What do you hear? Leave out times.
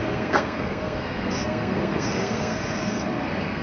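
Aerosol spray-paint can spraying onto a garage door.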